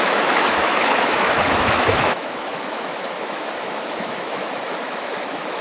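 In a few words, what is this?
river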